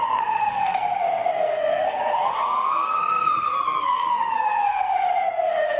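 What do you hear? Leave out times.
Emergency vehicle siren wailing.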